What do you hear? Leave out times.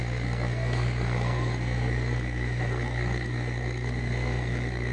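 Turboprop airliner's engines and propellers heard inside the cabin in flight: a steady drone with a strong low hum and a constant high whine.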